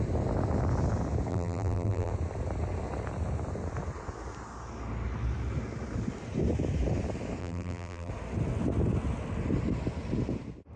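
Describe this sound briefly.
Uneven low rumble of a heavy vehicle engine.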